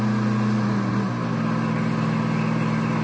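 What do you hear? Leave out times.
Pampered Chef Deluxe Cooking Blender motor running on its alternative-milk program, blending soaked cashews and water.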